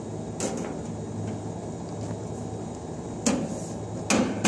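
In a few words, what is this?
metal panel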